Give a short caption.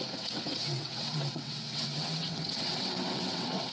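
Suzuki Sidekick's engine running steadily as the 4x4 crawls through leaf litter, with crackles of leaves and sticks under the tyres.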